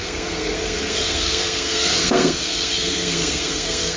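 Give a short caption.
Moong dal halwa cooking in ghee in a pan on a lit gas burner.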